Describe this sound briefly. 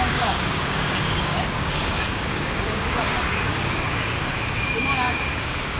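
Coach bus diesel engine idling steadily, a low even rumble.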